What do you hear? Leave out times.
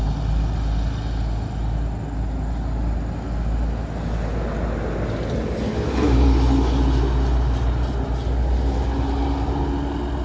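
Heavy road vehicles, buses among them, passing on a highway.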